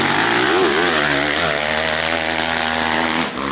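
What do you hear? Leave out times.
Dirt bike engine revving hard under load as it climbs a steep hill, the pitch rising and falling repeatedly with the throttle.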